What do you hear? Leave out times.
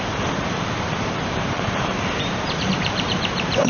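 A golf driver striking a ball off the tee.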